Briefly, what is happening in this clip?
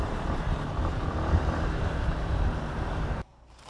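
Yamaha Lander 250 single-cylinder motorcycle engine running while riding, its pitch rising and falling a few times.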